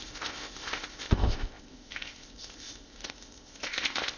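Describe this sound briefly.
Hands crushing and crumbling chunks of dyed gym chalk into loose powder: a continuous run of irregular dry crunches and crackles.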